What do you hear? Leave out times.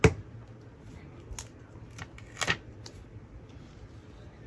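Paper and card being handled and pressed down on a cutting mat as a glued cut-out is smoothed into place: light rustling with scattered taps and clicks.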